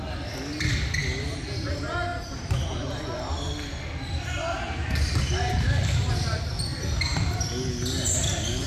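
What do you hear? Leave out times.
Basketball bouncing and thudding on a hardwood gym floor, with scattered voices of players and spectators echoing in a large hall and a few brief high squeaks.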